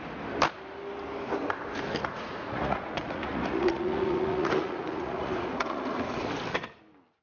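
Inline skates rolling over a concrete skatepark floor and ledges, with sharp clacks of wheels and frames striking and grinding. The loudest clack comes just under half a second in. Two longer steady whines come about half a second in and again near the middle. The sound cuts off suddenly near the end.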